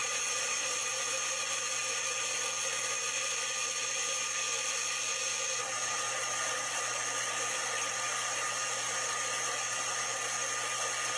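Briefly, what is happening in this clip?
Magic Bullet blender motor running steadily, its blade grinding soaked almonds, water and dates into almond milk.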